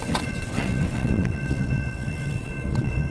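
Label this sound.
freight train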